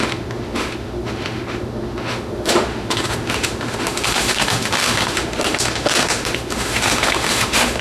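Crunchy chocolate-dipped pretzels being chewed, with scattered sharp crunches. From about two seconds in, a plastic snack bag crinkles more and more densely as a hand reaches into it.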